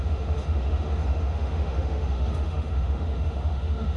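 Heavy diesel trucks idling: a steady, loud low rumble.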